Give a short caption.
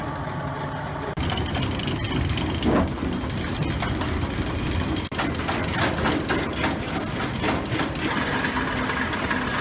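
Sawmill log-handling machinery running: chain conveyors and log decks moving logs, a loud, continuous industrial noise that shifts in character a few times.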